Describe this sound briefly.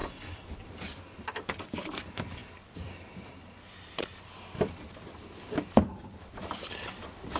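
Scattered clicks, knocks and rustling of hands working a rubber fuel filler hose and its metal worm-drive hose clamp onto the neck of a fuel tank.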